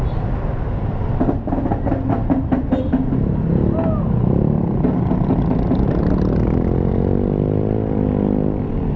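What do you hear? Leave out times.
Motorcycle riding in city traffic, a steady low rumble of engine and wind on the microphone.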